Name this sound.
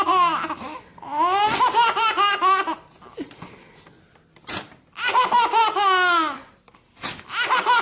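baby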